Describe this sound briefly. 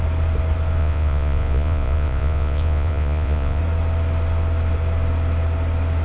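Steady low electrical hum with a thin steady higher tone above it, the background noise of the recording, and a few faint clicks.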